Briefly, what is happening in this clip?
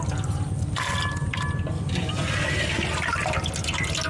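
Water splashing and dripping as hands scoop wet radish slices out of a pot of washing water and drop them into a steel colander.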